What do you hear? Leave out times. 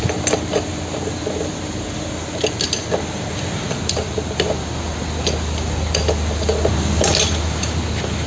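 Scattered metallic clinks and knocks of a pipe wrench and spanner against the steel gears and castellated nut of a truck differential, with a few louder knocks spread through.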